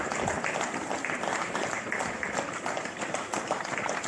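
Scattered hand-clapping from spectators, mixed with runners' footsteps slapping on the asphalt road: a steady run of irregular sharp claps and footfalls.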